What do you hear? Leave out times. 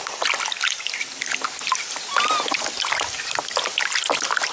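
Water splashing and sloshing in a plastic basin as hands wash chunks of squash in it, in many short irregular splashes.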